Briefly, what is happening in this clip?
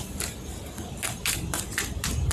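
Tarot cards being handled and shuffled.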